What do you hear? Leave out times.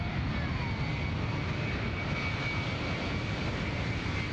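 Boeing 767-300's twin turbofan engines at takeoff thrust during the takeoff roll: a loud, steady roar with a high fan whine held at one pitch.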